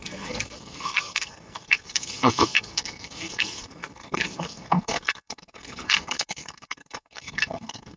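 Crinkly rustling of an artificial cabbage's plastic leaves as it is handled and pushed into a moss wreath, with irregular small clicks and crackles. A brief pitched sound, like a hum, right at the start.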